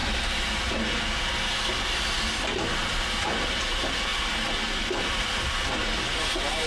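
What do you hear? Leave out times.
Steam tank locomotive standing with a steady hiss of escaping steam.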